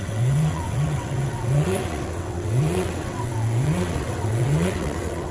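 An off-road 4x4's engine revving hard again and again, its pitch climbing and dropping back about six times.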